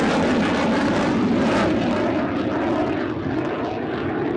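Loud jet noise from an F-16 fighter flying away. The hiss falls away after about two and a half seconds, and the sound eases as the jet recedes.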